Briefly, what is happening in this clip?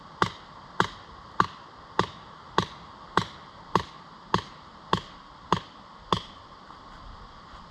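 Hand hammer striking rock, breaking out mineralised quartz from a seam.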